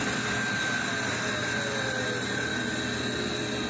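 Uncovered 23 GB hard drive with a tall stack of bare platters, whirring with a rushing air noise and a faint whine. The whine slowly falls in pitch and the whole sound gradually fades as the spindle spins down after power is cut.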